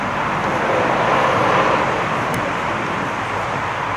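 Steady outdoor hiss of distant road traffic, swelling gently about a second in as a vehicle passes and easing off again.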